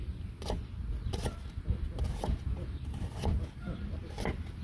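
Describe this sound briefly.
Knife slicing shallots and other aromatics on a wooden chopping block.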